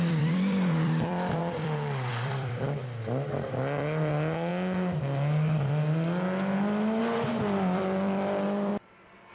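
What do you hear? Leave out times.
Renault Clio RS N3 rally car's four-cylinder engine revving hard, its pitch climbing and dropping repeatedly through gear changes and lifts, with tyre noise.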